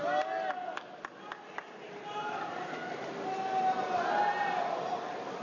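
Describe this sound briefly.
Spectators yelling and cheering on swimmers during a freestyle relay race, with voices rising and falling over a steady crowd din.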